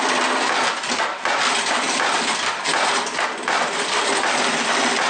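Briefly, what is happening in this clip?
Skew chisel cutting a spindle of kiln-dried yellow spruce spinning on a treadle lathe: a steady rough shaving and scraping, peppered with rapid ticks from the tool chattering, which the turner puts down to the dryness of the wood.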